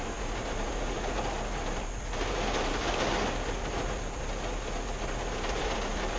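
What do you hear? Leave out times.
Rain falling on the roof and windshield of a 1974 Valiant, heard from inside the closed cabin: a steady patter of many drops.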